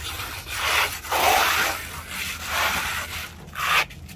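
Plasterer's hand trowel rubbing and scraping across acrylic fine-finish stucco on a pillar: several sweeping strokes, each about a second long.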